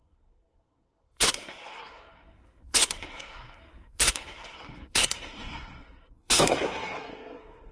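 Five single shots from an AK-pattern rifle, fired about a second to a second and a half apart. Each shot has a long echo tail that fades before the next.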